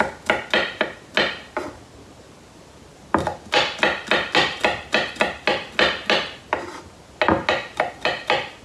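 Chef's knife chopping smashed garlic cloves on a wooden cutting board: quick strikes, about three or four a second, in three runs with a pause of about a second and a half near the start.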